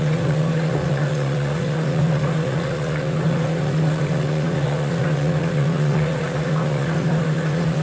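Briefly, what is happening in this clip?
Candy front-loading washing machine in its wash phase: the drum motor hums steadily while soapy water and laundry slosh in the turning drum.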